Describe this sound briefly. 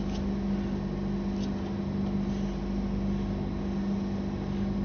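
A man breathing hard through a set of pull-ups.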